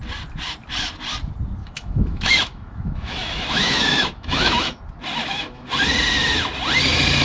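Cordless drill with a 12 mm bit enlarging 8.5 mm pilot holes. It starts in a string of short trigger pulls, then runs longer, the motor whine rising to speed, holding, and dropping off each time the trigger is let go.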